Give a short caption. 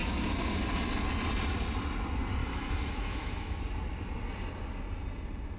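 Airbus A320-214's CFM56 jet engines at takeoff thrust as the airliner climbs away: a loud, even jet roar that fades steadily as it recedes.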